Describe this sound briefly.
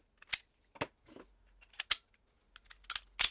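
Sharp clicks and snaps of a Walther 9mm pistol's slide and frame being handled and fitted together: about fifteen irregular clicks.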